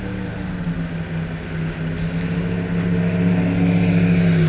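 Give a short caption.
Motor of a flat-bottomed aluminum boat running at speed, its pitch following the throttle.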